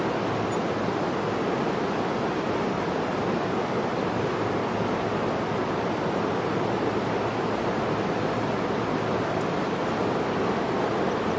The sound of a roaring waterfall with birds chirping in the background